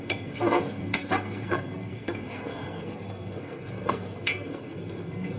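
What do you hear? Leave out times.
A metal ladle stirring and scraping chicken korma in a pressure cooker, knocking against the sides of the pot several times, over a steady sizzle of the curry cooking on the heat.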